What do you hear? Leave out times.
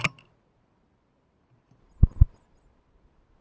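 FX Impact M3 .22 PCP air rifle in use: sharp metallic clicks and clinks from shots and from its action being cycled.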